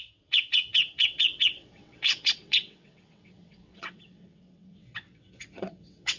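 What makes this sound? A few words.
bulbul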